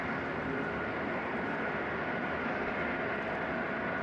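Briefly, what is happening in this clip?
Boeing 747-200F's four jet engines running as the freighter rolls along the runway after landing.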